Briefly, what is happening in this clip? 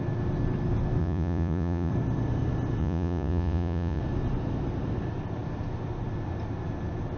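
MAN Lion's City GL (NG 363) articulated diesel city bus under way, heard from inside the passenger cabin: a steady engine and drive noise with a thin high whine running through it.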